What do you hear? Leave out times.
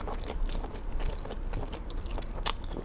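Close-miked biting and chewing of spicy chili-coated skewered food: crunchy bites and many small wet mouth clicks, with a few louder, longer bites spread through.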